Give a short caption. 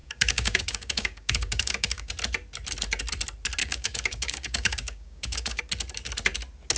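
Fast typing on a Keychron K3 low-profile mechanical keyboard fitted with clicky blue optical switches: a dense run of sharp key clicks.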